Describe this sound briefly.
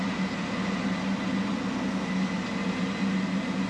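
A self-propelled forage harvester chopping standing corn and blowing it onto a silage truck's load, with the steady drone of diesel machinery under a constant rush of noise and a strong low hum.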